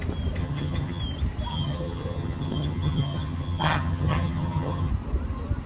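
An animal's short pitched calls, repeated about every half second, with thin high chirps above them and a steady low rumble underneath.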